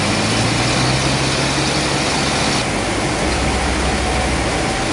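Sawmill machine saw running steadily, a loud even mechanical noise with a low hum that drops deeper about three and a half seconds in.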